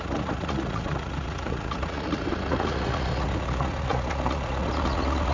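Tractor engine running steadily with a low rumble.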